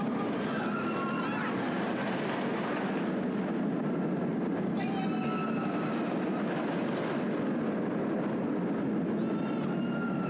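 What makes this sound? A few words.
roller coaster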